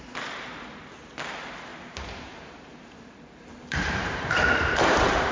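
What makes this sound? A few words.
ping pong ball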